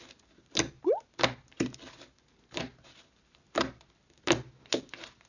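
Fingers pressing and poking a thick, soft slime, making an irregular series of sharp squishy clicks and pops, with one short rising squeak about a second in. The sound cuts off just before the end.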